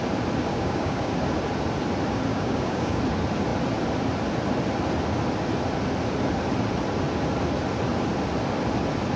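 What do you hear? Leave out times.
Small waterfall pouring over a rock ledge into a pool: a steady, unbroken rush of falling water.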